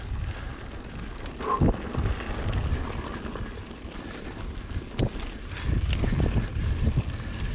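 Mountain bike ridden over a rough dirt trail: wind buffets the action camera's microphone with a heavy rumble, while the bike rattles and knocks repeatedly over bumps.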